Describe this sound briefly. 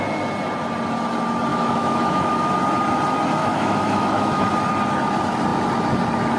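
Wheat thresher running at full speed, driven by an Al-Ghazi (Fiat 480) diesel tractor through its PTO shaft while bundles of wheat are fed in.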